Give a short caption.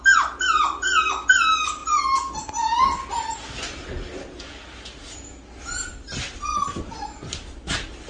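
Goldendoodle puppy whining.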